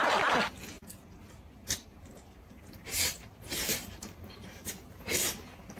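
Buckwheat noodles slurped off chopsticks: four or so short, wet sucking slurps, spread a second or more apart.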